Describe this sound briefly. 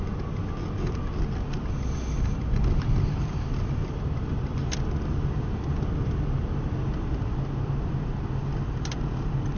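Car driving, heard from inside the cabin: a steady low rumble of engine and tyres on the road, with a few short ticks scattered through.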